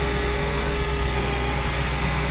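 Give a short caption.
John Deere 314G skid steer's diesel engine running steadily with a constant whine over it as the machine drives and raises its loader arms.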